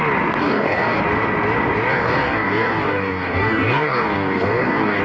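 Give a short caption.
Snowmobile engine heard close up from the rider's own sled in deep powder, its pitch rising and falling with the throttle.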